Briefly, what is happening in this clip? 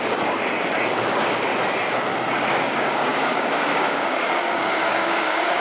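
A field of IMCA stock cars racing on a dirt oval, their V8 engines running hard in a dense, continuous roar.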